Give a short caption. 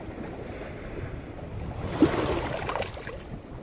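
Sea waves washing onto a sandy beach in repeated swells.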